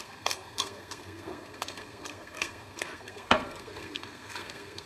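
Wooden spatula stirring onions in a thick sauce in a stainless steel frying pan, with irregular scrapes and knocks against the pan over a low sizzle; the loudest knock comes about three and a half seconds in.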